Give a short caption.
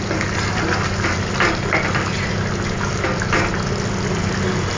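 Wooden spatula stirring paneer cubes into thick, simmering curry gravy in a kadhai, with a wet liquid sound and a few short scrapes and knocks against the pan, over a steady low hum.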